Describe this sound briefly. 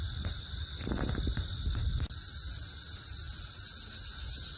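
Steady, high-pitched trilling of prairie insects.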